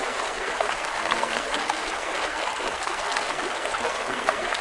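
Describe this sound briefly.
River water flowing.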